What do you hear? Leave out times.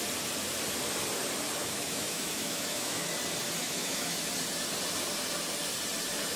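Steady factory machinery noise with a constant hiss.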